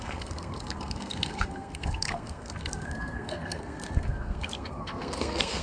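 A distant emergency-vehicle siren wailing faintly, its pitch rising and falling in slow sweeps about every three and a half seconds. Over it come small clicks and rustles of hands picking weed off a soft plastic frog lure and its line.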